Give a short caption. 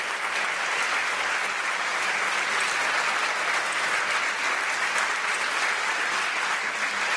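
Audience applauding steadily, a dense even clapping that holds at one level throughout.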